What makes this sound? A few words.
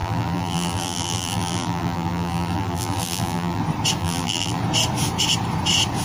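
marker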